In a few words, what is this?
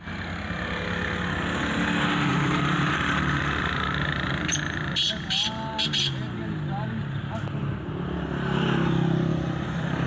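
vehicle engine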